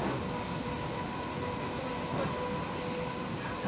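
Passenger train running, heard from inside the carriage: a steady rumble of wheels on the track with a steady whine over it.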